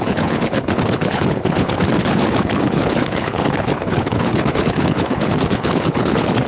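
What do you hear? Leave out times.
Wind buffeting the microphone in rapid, steady flutter over the running noise of a regional train at speed, a class 185 electric locomotive hauling n-Wagen coaches, taken from an open window.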